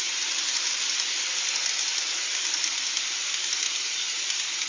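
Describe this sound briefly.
N-gauge TOMIX model of a Rinkai Line 70-000 series train running on model track: a steady hiss of wheels and motor.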